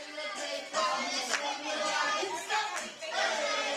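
A few sharp, irregular hand claps among a group of voices at a party.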